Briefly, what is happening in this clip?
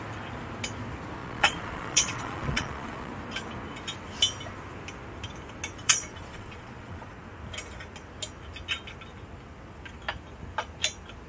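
Irregular metallic clicks and clinks of bolts, washers and the steel crash-cage bar being handled while a bolt is started by hand into the motorcycle's frame, a few of them sharper and louder than the rest.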